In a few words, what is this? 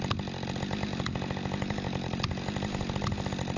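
chainsaw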